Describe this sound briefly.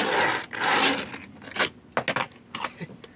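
Tech Deck fingerboard being flicked and landed on a table top and the boxes on it: sharp clacks of the small board and its wheels.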